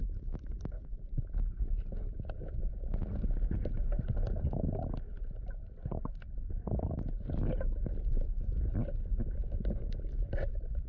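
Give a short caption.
Seawater sloshing and gurgling close to the microphone, with scattered knocks and clatter and a constant low rumble.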